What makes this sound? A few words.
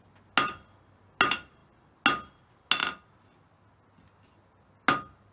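hammer on anvil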